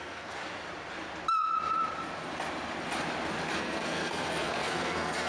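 A Sulzer diesel-electric locomotive (Romanian Class 60, Sulzer 12LDA28 engine) gives a short single-tone horn blast about a second in. It then passes close by with its engine running, and its wheels clack over the rail joints as it hauls a train of tank wagons, growing louder as it nears.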